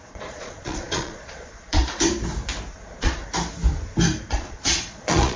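Footsteps and knocks of a person climbing a steel loft ladder with wooden rungs: a run of dull thumps about every half second, the loudest near the end.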